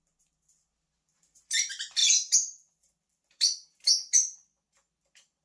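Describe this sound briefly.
Rosy-faced lovebirds giving short, shrill chirping calls in several quick clusters, answering wild birds outside the window.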